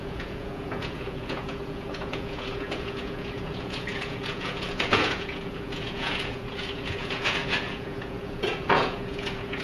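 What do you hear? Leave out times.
Scattered clinks and knocks from fish bags being handled at the top of an aquarium.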